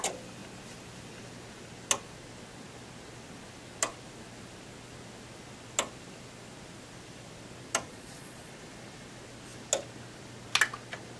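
Monster Power HTPS 7000 power conditioner powering up: a button press, then sharp relay clicks about every two seconds as its outlet banks switch on in sequence, with a few clicks close together near the end. A low steady hum comes on just after the press.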